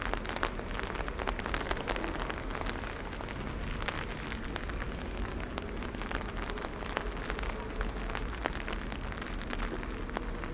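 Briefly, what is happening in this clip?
Steady rain falling: a dense, even patter of raindrops hitting the ground and surfaces around.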